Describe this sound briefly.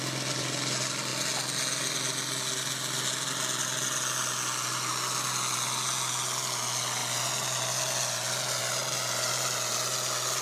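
Turbocharged diesel farm tractor engines running hard under full load while pulling a weight-transfer sled.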